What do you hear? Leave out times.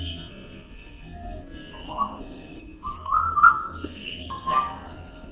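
Birds calling.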